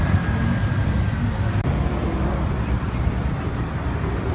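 City road traffic: cars, a van, a scooter and double-decker buses running and passing on the road, a steady low rumble.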